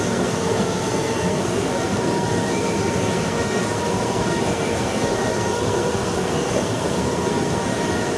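Steady drone of jet engines and rushing air heard from inside a KC-10 Extender tanker's boom operator station, with a few faint, steady whining tones over it.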